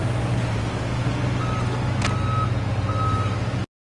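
A steady low engine hum, with three evenly paced beeps of a vehicle's reversing alarm coming in about one and a half seconds in. A single sharp click sounds a little after two seconds, and the sound cuts off abruptly just before the end.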